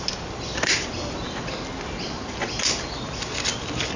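Hand pruning secateurs snipping through cycad roots: two sharp snips, about a second in and near three seconds, with a couple of fainter clicks of the blades.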